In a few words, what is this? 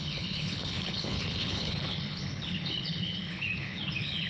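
bird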